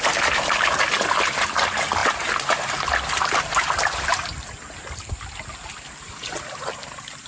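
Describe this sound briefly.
Water sloshing and trickling as a gold pan of sand and gravel is stirred by hand and swirled in a shallow stream, with gravel rattling and clicking in the pan.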